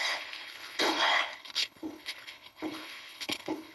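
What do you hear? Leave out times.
Perforated steel skimmer pressing and scraping on frying French toast in a non-stick pan. It makes a run of short, regular scrapes.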